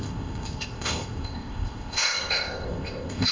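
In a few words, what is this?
scrap metal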